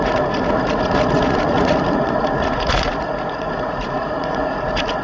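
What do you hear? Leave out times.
Steady rolling and wind noise of a bicycle ridden along a paved bike path, picked up by a handlebar-mounted camera.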